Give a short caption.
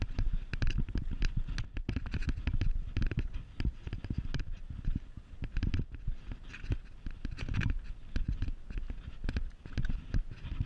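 Mountain bike rattling and knocking as it runs down a bumpy grass track, with many quick, irregular knocks and clatters over a low rumble.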